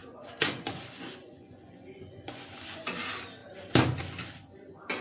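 Steel spatula clinking and scraping on an iron tawa as a paratha is turned and pressed down. There are several sharp clanks, the loudest about four seconds in, with a rasping scrape in between.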